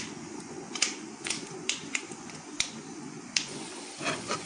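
Mustard seeds popping and spluttering in hot oil during a tempering: about eight irregular sharp pops over a low steady sizzle. A brief louder burst of frying comes right at the start as chana dal goes into the oil.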